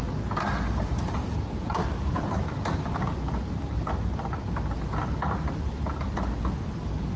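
Metal engine parts being handled as the stator cover comes off a Suzuki GSX-R 600: one sharp clack at the start, then scattered lighter clicks and knocks, over a steady low hum.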